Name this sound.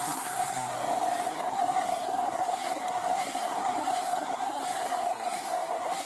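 hand blender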